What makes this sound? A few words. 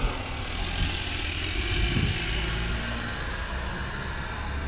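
car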